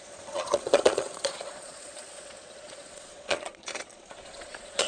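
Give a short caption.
Chicken chunks in an egg-white and cornstarch coating frying in hot oil in a wok, a steady sizzle, with repeated clinks, knocks and scrapes of a utensil against the wok as the pieces are stirred.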